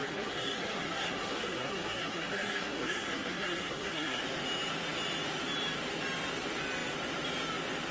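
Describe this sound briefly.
Steady rush of air in a glider's cockpit in flight.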